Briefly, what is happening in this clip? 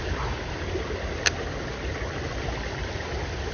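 Shallow creek water running over rocks, a steady rushing hiss.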